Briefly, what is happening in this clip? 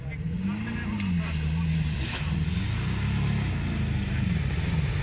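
Small tractor engine labouring and revving through a mud pit, its pitch rising and falling repeatedly as the rider works the throttle; spectators' voices can be heard underneath.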